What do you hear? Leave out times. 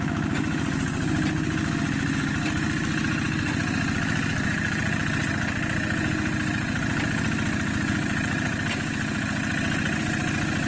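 Single-cylinder diesel engine of a two-wheel hand tractor running steadily under load as it works a muddy rice paddy, with a fast even chugging beat.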